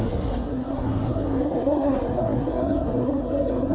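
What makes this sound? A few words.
wind noise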